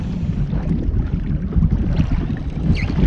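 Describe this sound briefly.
Wind buffeting the microphone in a steady low rumble, with small water splashes and lapping against a kayak's hull on a choppy sea.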